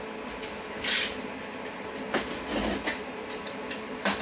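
Cardboard parcels being handled with a box cutter: a short scraping rustle about a second in, a few light knocks, and a sharp click near the end as the cutter is set to the taped lid.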